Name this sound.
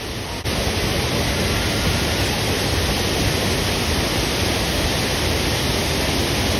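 rushing water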